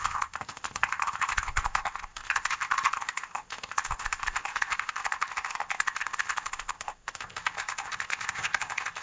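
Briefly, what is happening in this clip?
Continuous fast typing on an ai03 AEK Lunar keyboard with lubed, tape-modded Alps Salmon switches and Apple Extended Keyboard II keycaps: a dense stream of thocky key clacks.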